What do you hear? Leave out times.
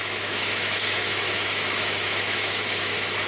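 Masala gravy sizzling steadily in a hot pan, its separated oil frying.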